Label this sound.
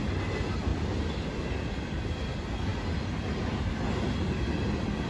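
freight train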